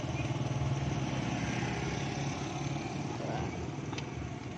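A vehicle's engine running steadily, heard from on board while riding, with a single sharp click about four seconds in.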